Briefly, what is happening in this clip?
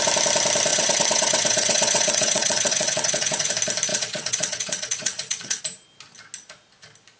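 Maier 1.5 cc two-stroke butane model engine running with distinct regular beats.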